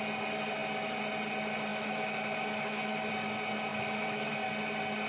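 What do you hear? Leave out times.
Metalworking machinery running with a steady whine of several held tones.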